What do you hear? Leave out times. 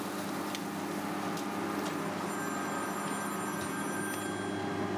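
Steady hum of commercial kitchen machinery, such as the exhaust hood fans over the grill.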